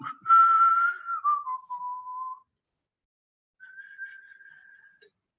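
A person whistling: a held note that slides down to a lower one and stops. After a short gap comes a fainter, higher held note.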